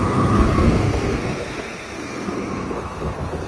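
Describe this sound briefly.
Busy city street traffic noise.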